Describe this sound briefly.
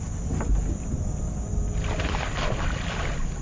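Lake sounds from a small fishing boat: a steady high whine of insects over a low rumble of wind and water against the boat, with a few short splashes.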